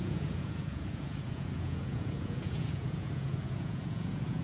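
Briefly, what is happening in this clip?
Steady low rumble of motor-vehicle engines, swelling and fading slowly as traffic passes.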